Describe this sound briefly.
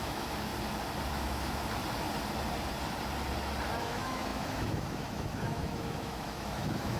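FlowRider surf simulator running: the steady, loud rush of its pumped sheet of water pouring up the ramp, hissing as a bodyboarder cuts through it.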